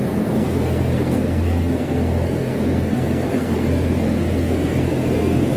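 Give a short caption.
Greenhouse ventilation fans running with a steady low hum.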